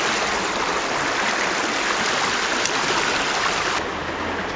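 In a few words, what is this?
river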